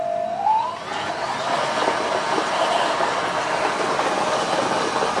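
Small electric motor driving a 3D-printed four-blade model ship propeller underwater: its whine dips and then rises about half a second in as it speeds up, giving way to a steady churning of water full of air bubbles drawn in by the propeller.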